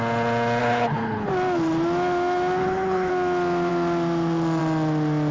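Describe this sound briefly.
Honda CBR600RR's inline-four engine at race pace, heard onboard. The revs climb and fall continuously.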